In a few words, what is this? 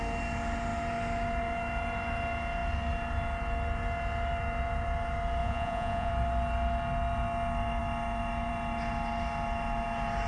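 forklift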